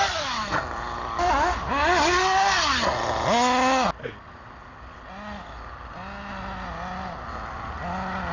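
RC buggy's motor revving in three bursts, its pitch rising and falling, cutting off abruptly about four seconds in; after that a fainter, lower engine note wavers on.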